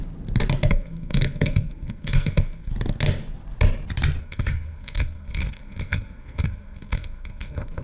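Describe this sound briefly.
A small flat-blade screwdriver scraping and picking crusted rust and corrosion off an old brass gasoline lighter.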